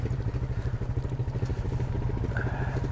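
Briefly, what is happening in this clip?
Vehicle engine running steadily, a loud low drone.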